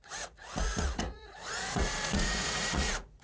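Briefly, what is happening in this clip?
Power drill driving a wood screw into the edge of plywood with no pilot hole, which splits the plywood. The motor whines in a few short spins.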